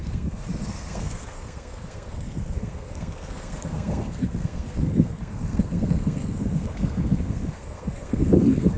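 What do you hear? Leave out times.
Small sea waves lapping and washing over a rocky shoreline, mixed with wind rumbling on the microphone. The noise swells and eases irregularly, with a couple of brighter, hissing washes.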